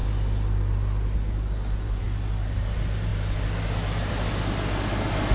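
1996 Jeep Cherokee XJ's 4.0-litre straight-six idling steadily just after a cold start, heard from the cab and then more clearly from the open engine bay in the second half. It runs cleanly, with no unusual engine noises.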